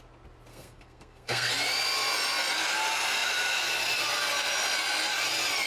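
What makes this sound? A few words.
miter saw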